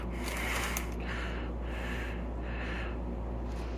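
A person breathing audibly close to the microphone: a run of short, quick breaths, about two a second, over a steady low hum.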